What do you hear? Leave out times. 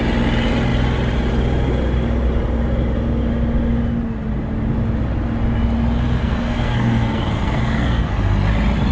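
SHERP amphibious off-road vehicle's diesel engine running as it drives across a grass field, the engine note rising and falling.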